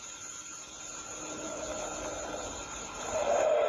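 Car tyre and engine noise that builds from near silence, growing louder near the end as the car is driven hard through a tight slalom.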